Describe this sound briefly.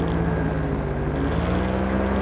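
Paramotor engine and propeller running in flight.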